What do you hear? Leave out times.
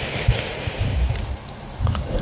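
A woman breathing close to the microphone.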